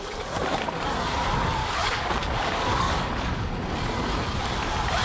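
Wind buffeting the microphone: a loud, steady rumbling rush that builds over about the first second.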